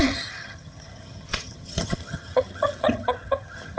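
People bursting into laughter: a breathy falling gasp at the start, then a rapid staccato laugh of short 'ha' pulses, about five or six a second, through the second half. Two sharp smacks come near the middle.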